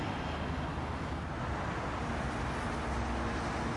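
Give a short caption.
Steady roar of jet aircraft on final approach with landing gear down.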